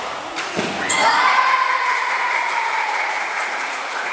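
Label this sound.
badminton racket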